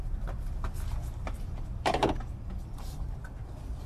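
A few faint clicks and one sharper knock about two seconds in as a gloved hand works the already-loosened bolt out of the fuel filter's top fitting.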